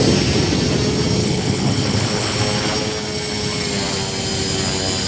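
Align T-Rex 450 Pro electric RC helicopter in flight, its rotor and brushless motor making a steady whine. It gets louder from about three and a half seconds in as the helicopter descends close to the ground.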